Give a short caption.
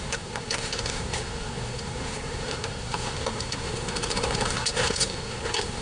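Scattered small metallic clicks and ticks of a hand screwdriver and screws working on a sheet-metal panel box cover, fastening the cover down.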